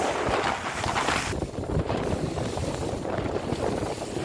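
Rigid inflatable rescue boat running fast over choppy sea: loud wind buffeting the microphone over the rush and slap of water and spray against the hull.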